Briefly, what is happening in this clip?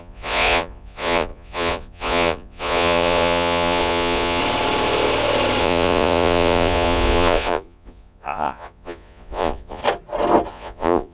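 Cordless drill with a long bit boring a hole: several short trigger bursts.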